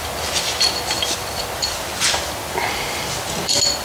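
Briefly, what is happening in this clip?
Small steel parts and tools clinking and tapping against each other, several strikes with a short metallic ring, during pinion and yoke installation on a differential.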